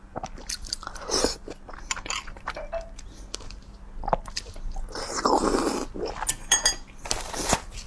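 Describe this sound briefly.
A person chewing and crunching food close to a clip-on collar microphone, with irregular bites and wet mouth sounds.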